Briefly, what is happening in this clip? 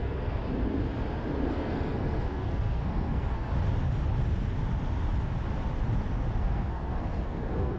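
Traffic and road noise from a car driving through city streets, picked up by a camera mounted on the outside of the car: a steady low rumble of tyres and engine that swells a little now and then.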